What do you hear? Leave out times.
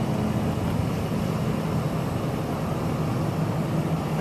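Steady low mechanical hum with a broad hiss over it, even throughout, with no distinct events.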